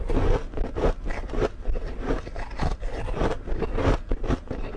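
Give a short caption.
Chunks of ice being bitten and chewed close to a clip-on microphone: a dense, continuous run of loud crunches and cracks.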